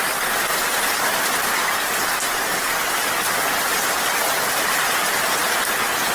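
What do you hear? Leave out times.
Steady rain falling: an even, unbroken hiss with fine drop ticks through it.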